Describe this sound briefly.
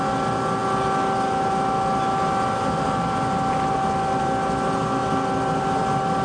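The docked ferry MV Queen of Cumberland's machinery running steadily: a constant low drone with several steady tones on top, one mid-pitched whine standing out.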